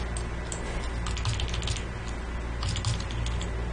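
Computer keyboard and mouse clicks, with a quick run of keystrokes about one and a half seconds in and a few more clicks near the three-second mark, over a low steady hum.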